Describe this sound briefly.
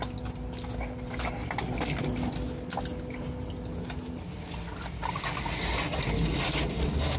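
A person chewing and biting food close to the microphone, with many small mouth clicks and crunches.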